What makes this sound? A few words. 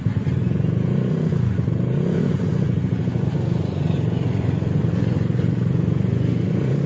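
motorcycle exhaust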